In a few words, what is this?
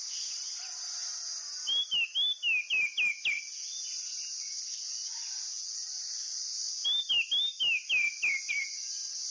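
thrush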